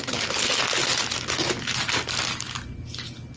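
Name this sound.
paper wrapper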